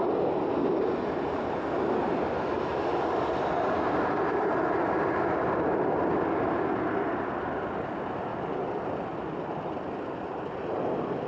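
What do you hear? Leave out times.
Airbus A319-132 jet engines rolling out on the runway after touchdown.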